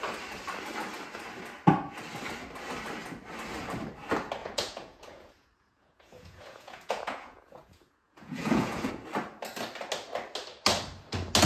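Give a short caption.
Handling noise from a canister vacuum cleaner that is switched off: its power cord being pulled out and its hose moved, with rustling and scattered sharp clicks.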